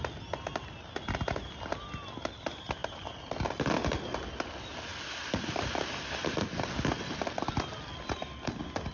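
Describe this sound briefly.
Fireworks display: an irregular run of sharp bangs and crackles, some much louder than others.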